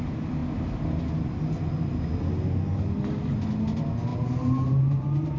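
Caio Millenium BRT trolleybus running, its electric traction motor whine rising in pitch from about two seconds in as the bus accelerates, over a steady low hum.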